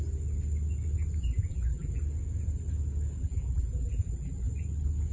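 Outdoor ambience: a steady, high insect drone with a few faint bird chirps, over a low steady rumble.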